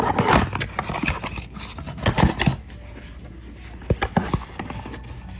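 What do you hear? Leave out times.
Small cardboard gift box being pulled out of a cardboard advent-calendar drawer and handled: rustling and sliding card with a few sharp taps and knocks.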